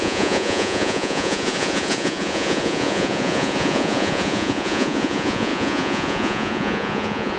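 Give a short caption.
Freight train of empty covered hopper cars rolling past, steel wheels clattering over rail joints in a continuous rumble.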